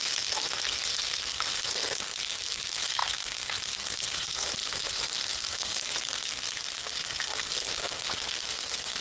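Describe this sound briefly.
Food frying over a fire.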